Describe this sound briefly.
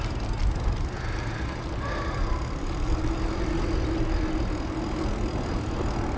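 Wind on the microphone and tyre rumble from a bicycle ridden along a paved path, with scattered sharp clicks and ticks.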